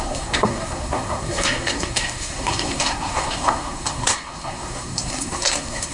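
Backgammon checkers and dice clicking and clacking on the board during play, with one sharp knock about four seconds in as the loudest sound, over a steady low room hum.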